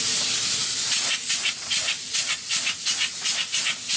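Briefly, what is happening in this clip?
Polyurea spray gun hissing as it sprays lining at high pressure. It runs steadily.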